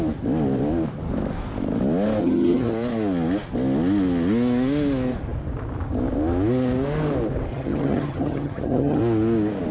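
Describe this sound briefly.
KTM 300 XC two-stroke dirt bike engine revving up and down over and over as it is ridden hard through tight woods trail.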